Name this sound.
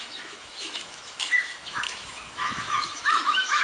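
birds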